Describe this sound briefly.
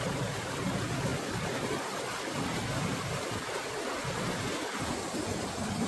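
Shallow rocky stream running over stones, a steady sound of flowing water.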